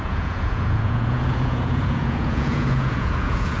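Road traffic running steadily, with one vehicle's engine hum rising out of it for about two seconds in the middle.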